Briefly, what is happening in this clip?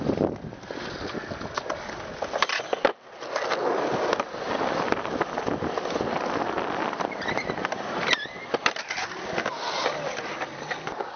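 Skateboard wheels rolling on concrete, broken by many sharp clacks of the board popping and landing and by scraping as the trucks or board grind along a concrete ledge and ride a bowl.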